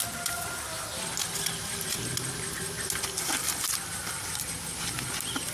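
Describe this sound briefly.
Cauliflower leaves and stalks snapped and stripped off by hand: many irregular sharp cracks and crackles.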